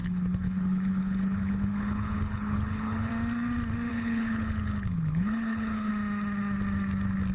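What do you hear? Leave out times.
Motorcycle engine heard from onboard at speed, its pitch slowly rising and falling with the throttle, broken by a few sharp drops and jumps in pitch.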